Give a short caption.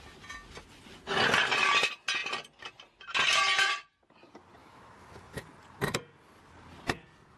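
Steel axle stands and a hydraulic trolley jack being handled to lower the car.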